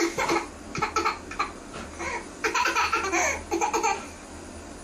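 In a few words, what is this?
child laughter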